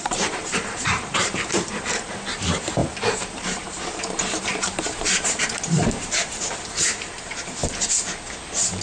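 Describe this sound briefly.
A Rottweiler and a beagle puppy play-wrestling: panting, with many short clicks and scuffles throughout.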